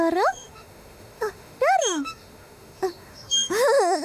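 A high, childlike voice giving three wordless cries, each rising and then falling in pitch, with short high bird chirps between them.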